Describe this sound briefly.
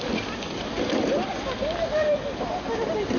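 Children's voices calling and shouting at play, high-pitched and overlapping.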